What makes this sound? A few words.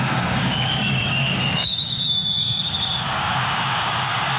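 referee whistle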